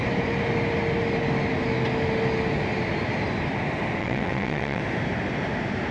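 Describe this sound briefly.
E6-series shinkansen heard from inside the passenger car as it slows into a station: steady running noise with a whine that slowly falls in pitch as the train decelerates.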